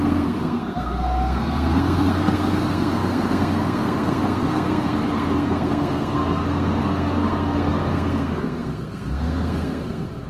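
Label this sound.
RC toy loader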